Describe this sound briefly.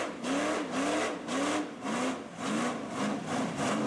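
LS V8 engine of a lifted Chevy mud truck revving hard under load in deep mud.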